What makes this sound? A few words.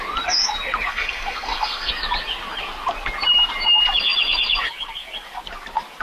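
birdsong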